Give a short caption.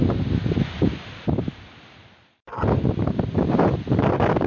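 Storm wind gusting against the phone's microphone, a loud, low buffeting noise that swells and eases.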